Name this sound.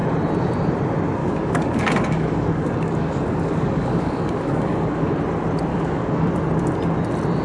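ambient noise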